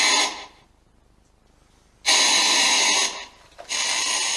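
FCD04 ghost box sweeping through radio stations, putting out loud bursts of hissing static about a second long that cut in and out sharply. The first burst ends just after the start, then there is a quiet gap of over a second, then two more bursts, the last one quieter.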